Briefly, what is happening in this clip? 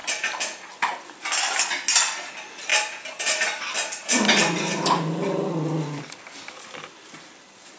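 Cavalier King Charles Spaniel nosing at its stainless-steel food bowls, which clank and rattle repeatedly against each other and the tile floor.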